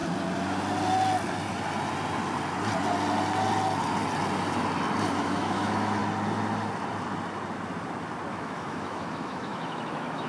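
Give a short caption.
Motorcycle engine running at low speed.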